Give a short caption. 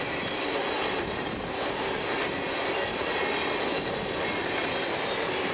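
Freight train's tank cars and covered hoppers rolling past close by: a steady rumble with the clickety-clack of steel wheels over the rails.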